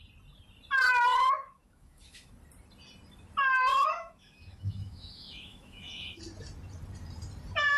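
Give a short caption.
Tomcat in heat yowling to call a female.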